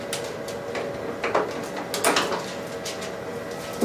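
Zebra ZXP Series 8 card printer being handled as its cover is opened and the transfer film cartridge is taken out: a few plastic clicks, two short sliding scrapes and a knock near the end, over a steady faint hum.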